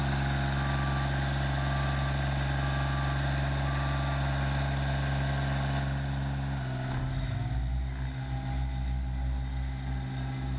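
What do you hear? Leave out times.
Dynapac ride-on tandem road roller's diesel engine running steadily as the machine rolls over dirt.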